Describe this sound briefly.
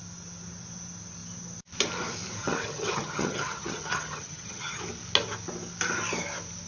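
A metal spoon stirring and scraping thick butter chicken gravy in a nonstick pan.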